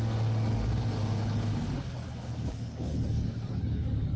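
DAC 665T 6x6 truck's diesel engine working hard under load as the truck climbs out of a ditch, then easing off about two seconds in. A thin high whine falls in pitch near the end.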